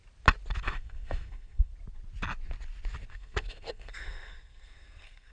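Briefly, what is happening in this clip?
Water sloshing and splashing with a heavy wind rumble on a camera at the water's surface, with sharp knocks and some voices.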